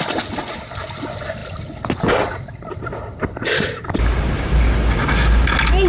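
Water splashing and sloshing as a person wades and lunges through a pond thick with lily pads, with a few sharp splashes about one and a half and three and a half seconds in. Then a steady low rumble of wind on the microphone.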